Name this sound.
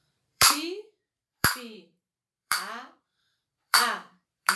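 castanets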